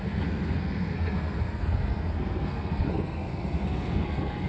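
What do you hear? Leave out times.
Union Pacific passenger train cars rolling past at close range over a girder bridge: a steady rumble of steel wheels on the rails.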